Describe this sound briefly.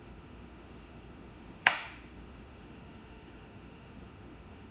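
Sharp clicks from hard makeup packaging being handled while highlighter is applied with a brush.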